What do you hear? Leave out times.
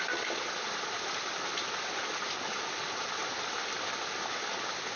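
Steady rush of running water.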